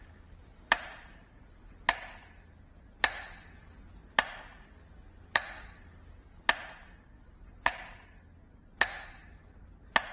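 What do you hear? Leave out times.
Slow, even metronome beats marking a minute of silence.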